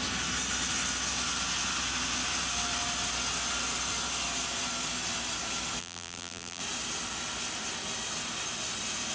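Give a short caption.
Sawmill saw running and cutting coconut wood: a steady machine noise with sawing.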